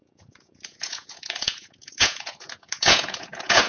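Foil wrapper of an Upper Deck hockey card pack crinkling and tearing as it is opened by hand: a run of crackling starting about half a second in, loudest in the second half.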